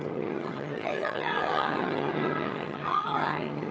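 Voices talking, indistinct and overlapping, with a louder stretch about three seconds in.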